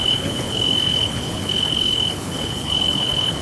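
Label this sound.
cricket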